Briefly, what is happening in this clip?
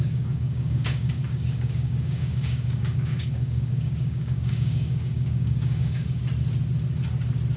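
Steady low room hum in a quiet classroom, with scattered faint clicks and rustles of paper and pencils.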